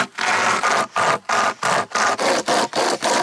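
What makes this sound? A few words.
hand saw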